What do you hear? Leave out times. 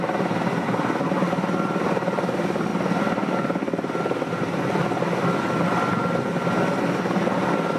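Heavy-lift sky-crane helicopter hovering and holding a transmission-tower section on its line: steady, loud rotor and turbine noise with a high whine running through it.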